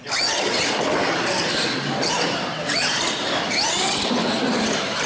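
Electric RC monster trucks launching off the start and racing down a straight. The motors whine, starting suddenly and sweeping up in pitch several times as the trucks accelerate.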